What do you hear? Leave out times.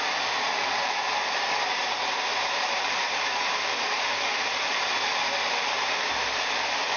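Handheld electric hair dryer running steadily, an even rushing blow of air with a faint motor whine, used to dry a poodle's coat.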